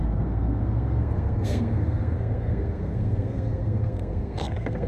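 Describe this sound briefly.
Yamaha FJ-09 (Tracer) 847 cc three-cylinder motorcycle engine running steadily, heard from the rider's position.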